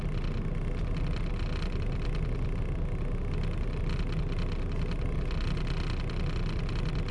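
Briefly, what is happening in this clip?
Mitsubishi Fuso Aero Ace coach heard from inside the passenger cabin: the diesel engine and road noise as the bus slows.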